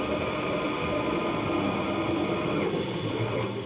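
Steady machine noise from the workshop's CNC setup, a running hum with several steady whining tones, fading out near the end.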